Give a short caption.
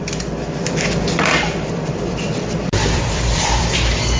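Kitchen knife slicing an onion.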